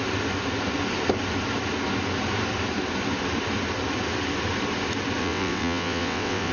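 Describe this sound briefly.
Steady, loud rushing hum of a fan or air-handling unit.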